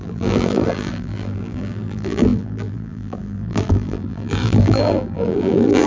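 Corrugated cardboard shipping box being handled and shifted on a table: cardboard rubbing and scraping with several dull knocks, the loudest about two seconds in, and a longer stretch of scraping near the end.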